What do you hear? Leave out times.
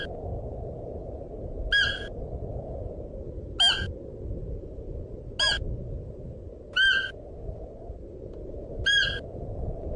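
Siberian musk deer calling.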